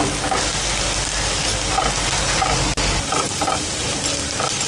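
Chopped onions and ground spices sizzling in hot oil in a nonstick kadhai, with a silicone spatula stirring and scraping them around the pan in short, irregular strokes.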